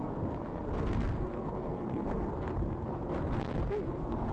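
Steady engine and road noise inside a moving car, picked up by a dashcam.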